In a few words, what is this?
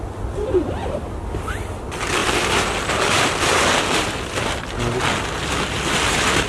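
canvas tent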